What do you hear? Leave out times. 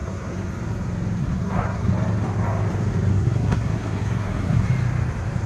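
Steady low rumble of street traffic.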